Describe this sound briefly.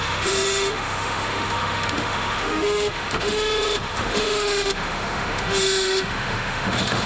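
Compact tractor engine running steadily while it pushes snow with its front loader bucket.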